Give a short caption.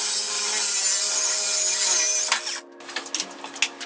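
Cordless angle grinder with a cutting disc cutting into a steel motor armature, a steady high-pitched grinding whine.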